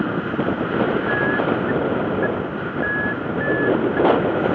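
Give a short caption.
Wind rushing steadily over the microphone of a camera carried on a paraglider in flight.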